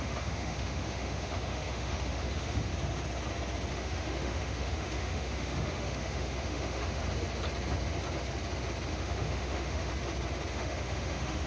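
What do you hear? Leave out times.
Wirtgen crusher plant running: a loud, steady machinery noise with a deep hum underneath.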